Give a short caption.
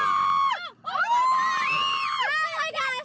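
High-pitched human screaming.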